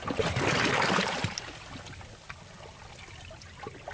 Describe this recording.
Iles du Frioul (Marseille), entre les rochers...